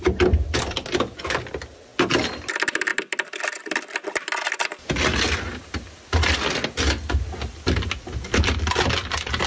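Rapid clicking, knocking and scraping of a hand tool on a car's steel floor pan as dry ice-frozen sound-deadening mat is chipped up. There is a dense run of very fast clicks about three seconds in.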